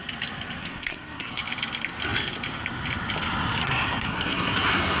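Sailing boat's rigging fittings clicking and rattling irregularly while under way, over a steady rushing noise that grows louder near the end.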